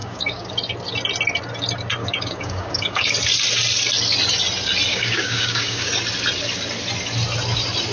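Small whole fish sliding from a cutting board into a pan of hot oil. A few scattered pops of the oil, then a sudden loud sizzle a little over two and a half seconds in that settles into a steady frying sizzle.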